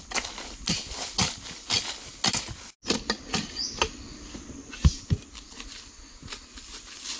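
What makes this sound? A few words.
hoe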